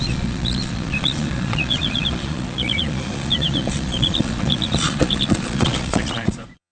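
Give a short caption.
Outdoor ambience.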